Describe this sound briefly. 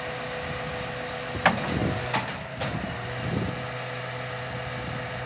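Scania R520 truck's V8 diesel idling steadily while the hooklift arm is worked.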